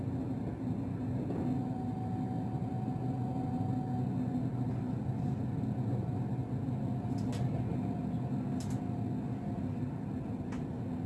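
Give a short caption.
Inside a VR Intercity passenger carriage running on the rails: a steady low rumble.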